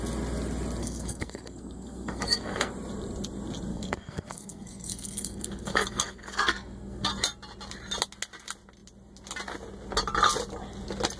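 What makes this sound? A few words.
keys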